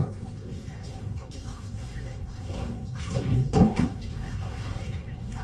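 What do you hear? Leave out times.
Dishes being washed by hand in a steel kitchen sink.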